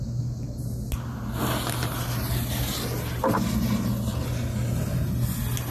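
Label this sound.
smoke bomb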